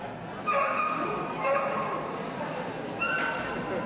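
A dog giving three high-pitched yaps, over the steady murmur of a crowded hall.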